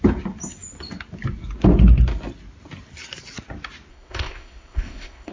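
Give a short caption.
Footsteps and phone-handling thumps while walking through rooms.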